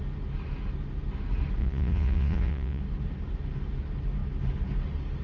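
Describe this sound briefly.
Heavy diesel earthmoving machinery running with a steady low rumble, as a Komatsu WA600 wheel loader works a rock pile.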